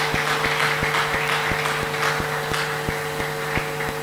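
A congregation applauding, the clapping thinning and fading out toward the end, over a steady electrical hum.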